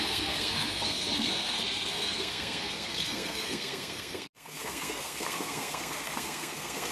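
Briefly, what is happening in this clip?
Garden wall fountain spout pouring water into a swimming pool: a steady splashing and trickling.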